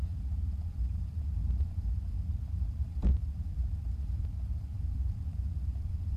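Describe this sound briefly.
Steady low rumble of engine and airflow noise inside the cabin of a Boeing 737-800 on final approach, heard from a window seat over the wing.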